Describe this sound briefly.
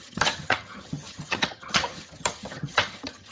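Wooden sling-puck game in rapid play.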